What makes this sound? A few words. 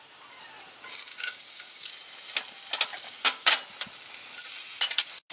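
frying pan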